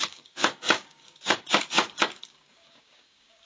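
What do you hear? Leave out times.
Large kitchen knife shredding a head of white cabbage on a wooden board: a few separate cuts.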